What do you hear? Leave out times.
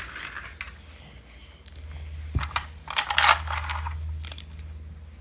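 Hard plastic toy pieces being handled.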